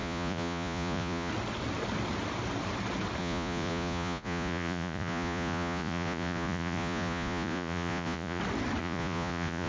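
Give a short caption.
Shallow forest stream flowing, a steady rush and ripple of running water.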